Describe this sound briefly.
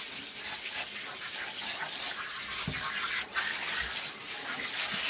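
Handheld shower sprayer running steadily, water spraying onto a cat's wet fur and splashing into the bathtub as the shampoo is rinsed out.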